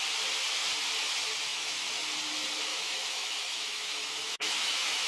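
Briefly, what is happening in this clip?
Model Shinkansen train running on a plastic elevated slab-track viaduct: a steady whirring hiss of its motor and wheels, with a faint wavering hum underneath.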